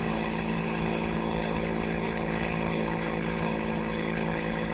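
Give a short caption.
Engine of a track-equipped ATV running steadily while riding through snow.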